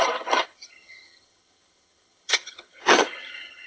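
Handling noises from working a small square of foam into a foam boffer sword tip: a short rustle at the start, then a sharp knock about three seconds in, followed by a brief scuffing of foam being rubbed.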